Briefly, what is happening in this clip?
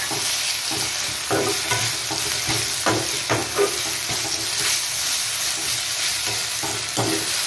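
Sliced onions and ginger-garlic paste sizzling in hot oil in a kadai.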